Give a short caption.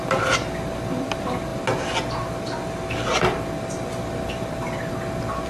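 Metal spoon knocking and scraping against an aluminium stockpot and a bowl while foam is skimmed off simmering soup.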